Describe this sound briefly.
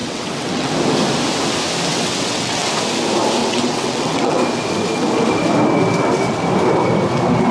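Jet aircraft passing overhead: a rumble that builds steadily.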